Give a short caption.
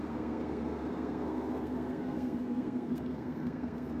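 Cabin sound of a Class 156 Super Sprinter diesel multiple unit under way: a steady drone from the underfloor diesel engine over the continuous rumble of wheels on rail, with scattered clicks and rattles.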